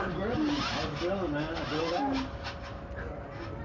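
A person's voice making soft, drawn-out vocal sounds for about the first two and a half seconds, then a faint steady hum.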